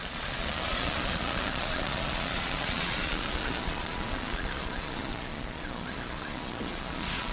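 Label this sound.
vehicle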